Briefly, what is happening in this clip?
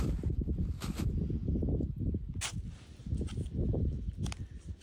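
A boot in a snowboard binding being handled on snow.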